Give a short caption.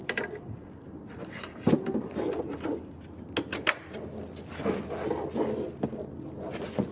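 Irregular clicks, taps and clatter of hands working on a plastic truck grille, handling small screws and an LED wiring harness with its plug connectors.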